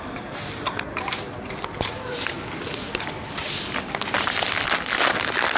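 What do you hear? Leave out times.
A dog crunching and chewing dry biscuits.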